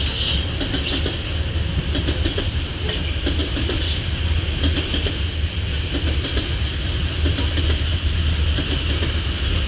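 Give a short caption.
Freight train of grain cars rolling past: a steady low rumble of wheels on rail, with clicks from the wheels passing over rail joints.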